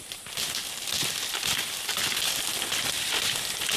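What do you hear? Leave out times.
Chambira palm fronds rustling and crackling as they are pulled and handled by hand, a run of irregular short crackles and swishes.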